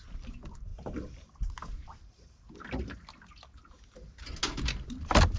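Sounds aboard a small fishing boat at sea: low rumble with irregular knocks and thumps, and one loud thump near the end.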